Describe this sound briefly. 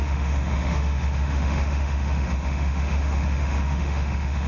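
Light aircraft in level flight: a steady, loud drone of its engine and propeller, with wind rushing over a camera mounted outside under the fuselage.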